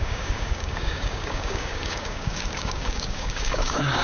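Wind buffeting the microphone over small waves lapping in shallow water. About four seconds in, a cast net is pulled splashing out of the water.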